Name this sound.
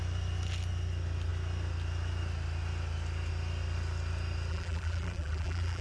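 vehicle engine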